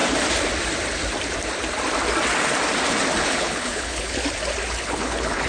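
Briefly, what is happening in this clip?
Sea waves breaking and washing ashore.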